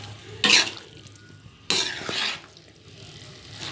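A spatula scraping and tossing cooked penne in a metal kadai: four or so separate noisy stirring strokes, the loudest near the start and about two seconds in.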